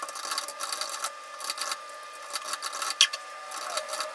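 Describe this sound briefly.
Clicking of computer-keyboard typing and handling of paper at a desk.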